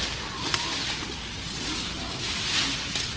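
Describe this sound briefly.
Cows tearing and chewing cut bamboo leaves.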